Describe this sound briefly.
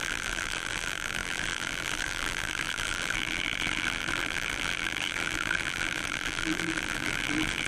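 Fast river water rushing and splashing around a whitewater kayak's hull as it runs through choppy current, a steady wash of noise.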